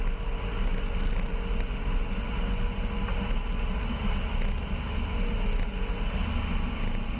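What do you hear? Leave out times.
Aerotrek A220 light-sport aircraft's piston engine and propeller running steadily while taxiing on a gravel strip.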